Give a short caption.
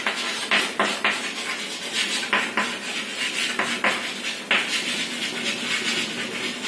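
Chalk writing on a chalkboard.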